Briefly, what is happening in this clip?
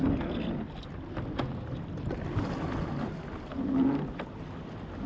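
Water splashing and sloshing around a kayak, in uneven surges with a few sharp knocks.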